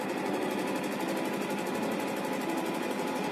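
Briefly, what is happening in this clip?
Samsung top-loading single-tub washing machine running with a steady, fast mechanical rattle.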